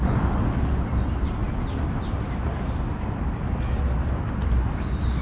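Outdoor city ambience: a steady low rumble with a few faint, short bird calls over it.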